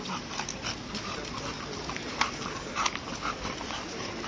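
English bulldog panting in short, irregular huffs as it walks on a leash.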